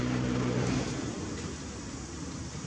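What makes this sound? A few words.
vehicle engine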